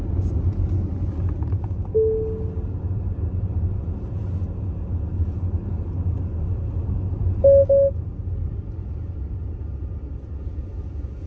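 Tyre and road rumble inside a Tesla Model X's cabin as it rolls slowly through town, easing slightly near the end. A short chime sounds about two seconds in, and a quick double beep comes about seven and a half seconds in.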